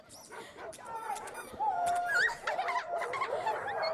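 A pack of dogs giving many overlapping high-pitched yelps and whines, getting busier about half a second in.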